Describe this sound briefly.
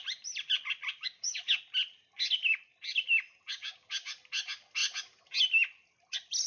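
Long-tailed shrike (cendet) singing a rapid, varied stream of sharp chirps, trills and whistled sweeps, delivered in quick bursts with short gaps.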